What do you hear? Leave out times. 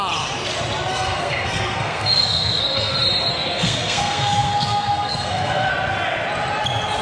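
Basketball dribbled on a hardwood gym floor, repeated bounces under a steady hubbub of voices from players and spectators, echoing in a large gymnasium.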